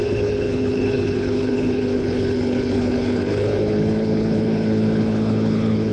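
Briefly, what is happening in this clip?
Linhai 300cc 2x4 ATV's single-cylinder four-stroke engine running under way on a gravel track, its pitch rising and falling with the throttle.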